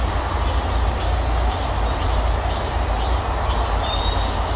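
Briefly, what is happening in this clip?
Cicadas singing.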